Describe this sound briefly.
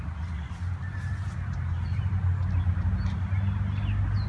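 Scattered short bird chirps over a low, steady rumble.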